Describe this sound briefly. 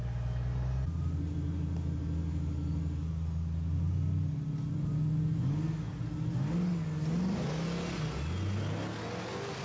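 Off-road rock crawler engines idling and revving in short bursts as they crawl over rough ground, the engine pitch rising and falling again and again.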